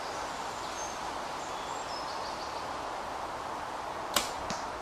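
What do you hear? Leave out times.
Arrows shot from bows at foam 3D targets.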